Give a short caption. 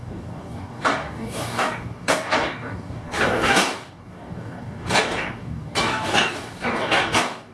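Irregular knocks, clanks and short scraping bursts from a vertical leg press loaded with weight plates as it is worked.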